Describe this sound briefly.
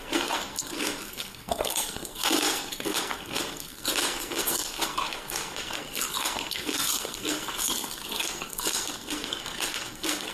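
Close-miked eating of fresh fruit: crisp bites into green grapes and strawberries, with wet, juicy chewing.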